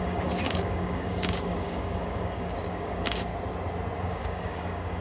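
ScotRail multiple-unit train pulling away, its engine running as a steady low hum that slowly fades. Three short sharp clicks come through it, under a second in, about one and a half seconds in, and just past three seconds.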